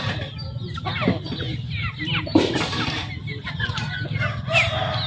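A flock of young chickens peeping and clucking as they forage, with many short, high chirps overlapping throughout.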